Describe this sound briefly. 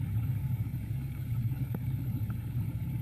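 Steady low hum of an underwater scooter's motor and propeller, heard through a GoPro's underwater housing, with an occasional click.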